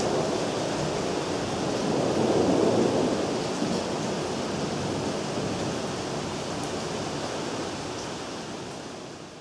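Steady rain hissing, with a low rumble of thunder swelling about two and a half seconds in, the whole fading out to silence at the end.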